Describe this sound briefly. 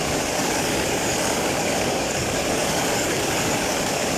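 Aerial fireworks display.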